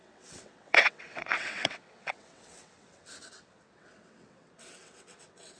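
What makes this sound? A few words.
marker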